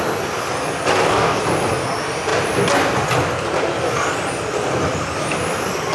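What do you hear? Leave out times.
Several electric 1:10 radio-controlled touring cars racing round a hall track, their motors giving high whines that rise and fall as they accelerate and brake.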